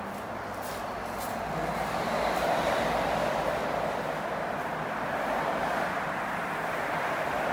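Steady rumble of heavy motorway traffic passing below, heard from inside an enclosed pedestrian overpass, growing a little louder about two seconds in.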